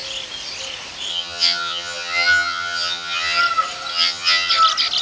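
Weaver birds chirping: after a quiet start, a run of short, arched chirps begins about one and a half seconds in, roughly two a second, with higher twittering over them.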